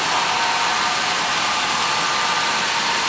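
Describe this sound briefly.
Model freight train rolling steadily past on layout track: an even rolling hiss from the cars' wheels on the rails, with faint steady whining tones over it.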